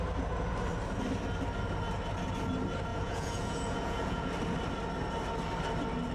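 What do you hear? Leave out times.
Two Class 66 diesel-electric freight locomotives passing at close range, their EMD two-stroke V12 engines running with a steady engine note over the rumble of wheels on rail.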